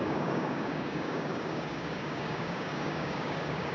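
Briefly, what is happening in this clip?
Jet airliner engines at a distance: a steady roar.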